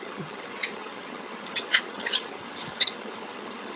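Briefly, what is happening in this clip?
Clear plastic blister packaging crackling as it is handled.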